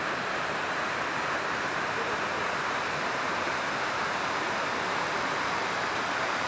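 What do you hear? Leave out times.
Waterfall with several streams plunging into a pool: a steady, unchanging rush of falling and splashing water.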